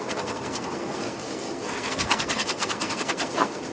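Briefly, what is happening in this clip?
A hand painting tool scratching in strokes across a wall as paint is worked on.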